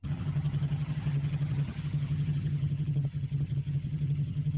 Sound effects > Other mechanisms, engines, machines
puhelin clip prätkä (8)
Motorcycle, Supersport